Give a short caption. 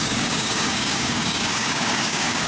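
McDonnell Douglas MD-82's two tail-mounted Pratt & Whitney JT8D turbofans spooling up to takeoff thrust.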